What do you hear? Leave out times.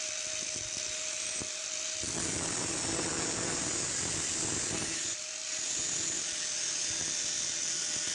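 Electric angle grinder with a cutting disc cutting a steel spoon. It runs with a steady whine.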